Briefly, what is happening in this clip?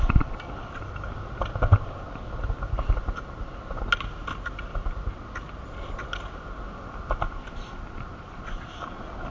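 Skateboard wheels rolling over concrete, a steady rumble with scattered clicks and knocks.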